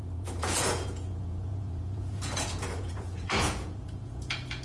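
Kitchen drawer full of utensils being rummaged and slid, then shut with one sharp bang about three and a half seconds in. A few light clicks of a utensil on the pizza's metal baking tray follow near the end.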